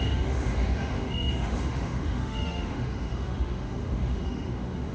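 Double-deck electric train pulling away and receding, its low rumble slowly fading. A faint short high beep repeats about every second and a half.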